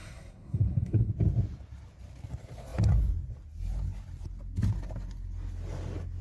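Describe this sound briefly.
Irregular thumps and knocks from someone moving about in a car's cabin and reaching under the dashboard.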